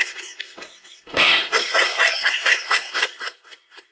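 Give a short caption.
Laughter in a quick run of short 'ha' pulses.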